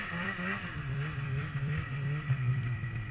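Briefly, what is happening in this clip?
Polaris PRO RMK 800 snowmobile's two-stroke twin engine running at high revs.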